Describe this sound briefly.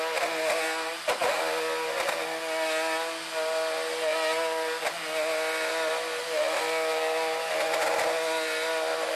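Compact trim router running and cutting into a wooden slab, with a small battery-powered vacuum cleaner drawing the chips through a hose from the router base. A steady motor whine with scattered short clicks and knocks.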